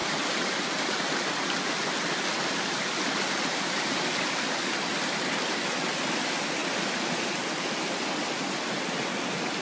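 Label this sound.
river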